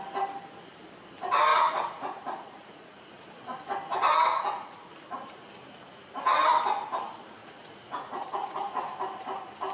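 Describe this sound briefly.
Domestic chickens clucking.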